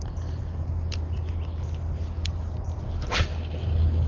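A spinning rod swishes sharply through the air once, about three seconds in, over a steady low rumble, with a few light clicks before it.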